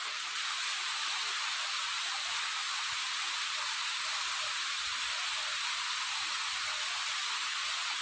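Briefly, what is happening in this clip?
Waterfall rushing steadily: an even, unbroken high hiss of falling water with almost no low rumble.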